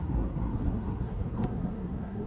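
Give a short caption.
A car driving at a steady cruise: continuous engine hum and road noise, the engine note drifting slightly up and down.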